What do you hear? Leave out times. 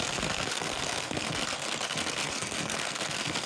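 Handheld firework fountains and firecrackers crackling and hissing without a break.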